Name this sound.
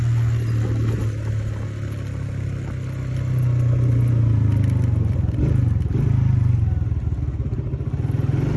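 motorcycle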